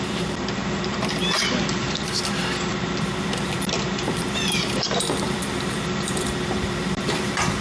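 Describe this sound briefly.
Dieselcraft FPS-PW fuel-tank washing and filter system running with a steady pump hum, circulating through both its bag filter and its cartridge filter. Scattered metallic clinks and taps sound over the hum.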